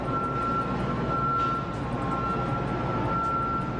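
Steady, loud machinery drone with a constant high-pitched whine running over it.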